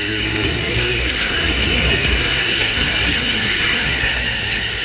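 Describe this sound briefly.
Suzuki GSX-R750 inline-four motorcycle engine idling at a stop.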